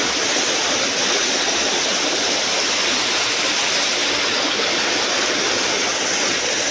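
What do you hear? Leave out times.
Irrigation canal water rushing through and under the sluice gates: a steady, even rush of water.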